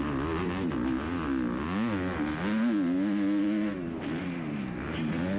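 Kawasaki motocross bike's single-cylinder four-stroke engine at race pace, the revs climbing and dropping again and again with throttle and gear changes: a dip about two seconds in, held high around three seconds, chopped off at about four seconds and climbing again near the end. Wind rushes over the helmet camera's microphone throughout.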